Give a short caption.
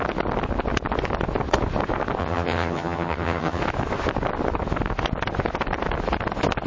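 Heavy wind buffeting the microphone of a camera held out of an open car window at driving speed, over the car's road noise, in irregular rough gusts.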